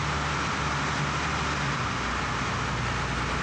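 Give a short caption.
Pump boat (motorized outrigger bangka) engine running at a steady drone, with the rush of water from the boat's wake.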